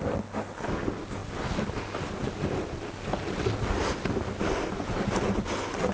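Hands mixing simit dough in a plastic tub and then kneading it on a wooden tabletop: a dense, uneven rustling and pressing noise.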